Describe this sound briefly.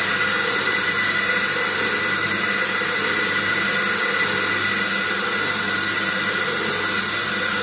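Sigma Z-arm detergent cake mixer running.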